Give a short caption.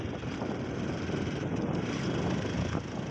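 Wind rushing over the microphone, mixed with engine and tyre noise from a vehicle moving along at speed.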